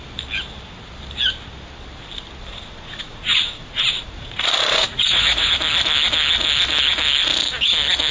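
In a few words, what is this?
bowerbird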